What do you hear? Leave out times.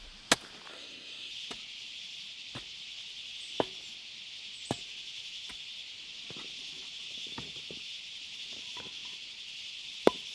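Repeated sharp chopping strikes of a hand tool.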